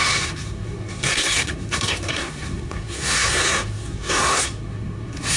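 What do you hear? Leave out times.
A freshly sharpened knife, its edge just off a 320 grit water stone, slicing through paper to test its sharpness.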